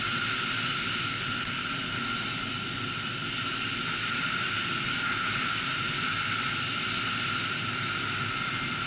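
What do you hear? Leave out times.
High-pressure washer wands spraying water onto a semi truck: a steady hiss and rush, with a constant high whine running through it.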